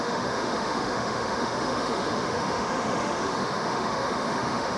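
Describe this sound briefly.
Hose-fed gas torch burning with a steady rushing hiss as its flame heats a rivet cable end packed with flux solder paste to solder it onto a throttle cable.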